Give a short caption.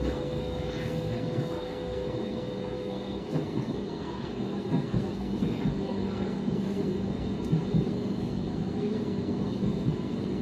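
Inside a Hong Kong MTR Light Rail car running along the track: a steady rumble of the car and its wheels on the rail.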